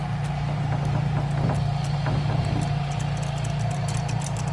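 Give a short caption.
Soft key clamped in vise grips being wiggled inside a Ford 5-pin lock cylinder to impression it.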